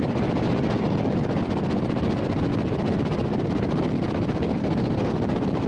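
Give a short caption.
Steady road and wind noise from a car driving at speed through a road tunnel, the tyre and air rush echoing off the tunnel walls.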